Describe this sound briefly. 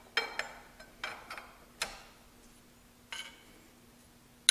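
Aluminum lever plates, shaft collars and a steel shaft clinking and knocking as they are handled and fitted together on a steel table: about seven sharp metallic knocks with brief ringing.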